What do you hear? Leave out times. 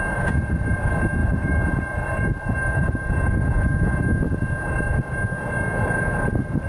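Air horn of an approaching CSX freight locomotive, heard from a distance: one long, steady chord that starts and cuts off sharply, over gusty wind noise on the microphone.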